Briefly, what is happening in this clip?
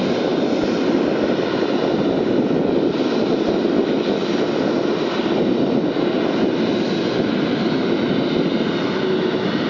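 Boeing 747-8F's four GE GEnx-2B turbofans running at low power as the freighter taxis.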